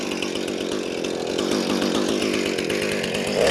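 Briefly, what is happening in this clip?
Husqvarna Rancher 455 two-stroke chainsaw cutting tree limbs, its engine revving up sharply and dropping back several times, with a lower steady running in between.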